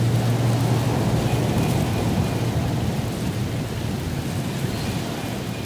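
Strong wind rushing through rainforest trees, a steady noisy rush that eases a little after about two seconds. Faint bird calls come through in the background.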